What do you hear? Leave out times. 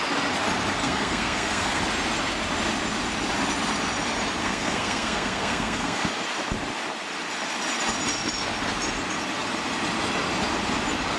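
Freight train passing close by, led by a diesel locomotive.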